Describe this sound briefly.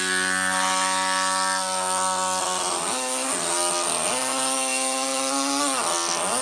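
Pneumatic carving hammer driving a chisel into stone.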